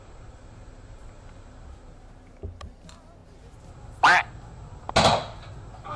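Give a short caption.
Two pairs of short, sharp sounds.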